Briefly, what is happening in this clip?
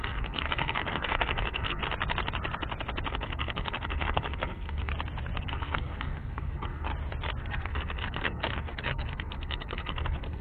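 Foil instant-coffee sachet crinkling and being tapped while the powder is shaken out into a cup: a fast, quiet patter of small crackles and clicks.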